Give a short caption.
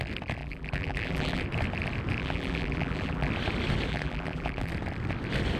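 Wind buffeting a GoPro Hero 3's microphone at skiing speed, a heavy rumble, over the hiss and crackle of skis scraping across packed snow.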